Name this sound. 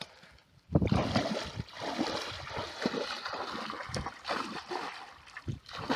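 water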